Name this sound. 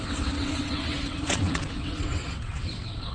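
outdoor ambience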